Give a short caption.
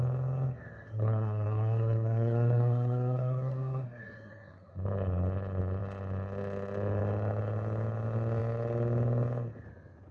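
Blue Bird bus engine accelerating through the gears. The pitch climbs steadily in each gear and drops at each shift.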